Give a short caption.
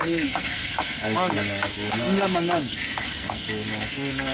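Food frying in hot oil, a steady sizzle.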